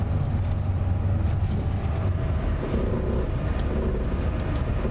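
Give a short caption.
Cummins ISM diesel engine of an MCI D4500CT coach running under way, heard from inside the passenger cabin along with road noise.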